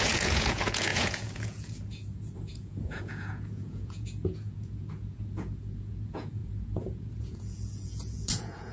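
Rustling and crinkling for about two seconds, then scattered light taps and clicks of hands handling a tealight candle in its metal cup, with a short hiss and one sharp click near the end.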